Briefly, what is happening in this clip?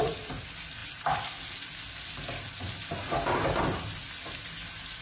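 Diced guanciale sizzling in a frying pan as its fat renders, with a wooden spatula stirring and scraping it in short spells.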